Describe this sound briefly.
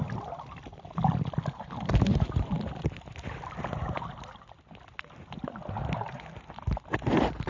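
A snorkeler breathing heavily through a snorkel while swimming over a reef, heard muffled through water with gurgling.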